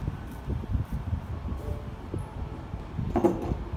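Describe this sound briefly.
Soldering iron on the copper-foiled seams of a stained-glass piece: faint, intermittent sizzling and crackling of flux and solder over a steady low rumble.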